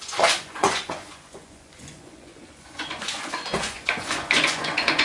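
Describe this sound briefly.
Irregular metallic clattering and rattling in two stretches, with a quieter pause between them broken by a few sharp clanks.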